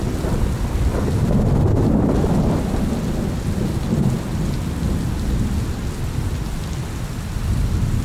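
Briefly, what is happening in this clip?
Steady rain with low rolls of thunder rumbling through it.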